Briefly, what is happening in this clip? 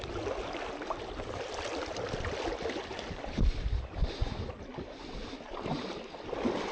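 River water sloshing and splashing, with gusts of wind buffeting the microphone in low thumps.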